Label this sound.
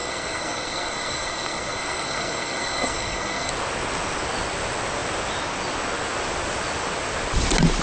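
outdoor ambience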